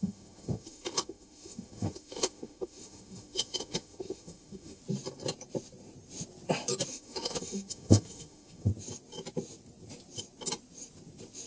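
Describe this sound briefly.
A punch striking a metal C-channel to put small divots at the marked hole positions: a run of irregular sharp clicks and knocks.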